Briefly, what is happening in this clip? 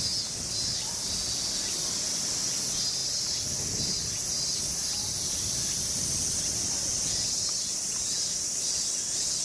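Cicadas shrilling in a steady, high chorus with a fast pulsing texture.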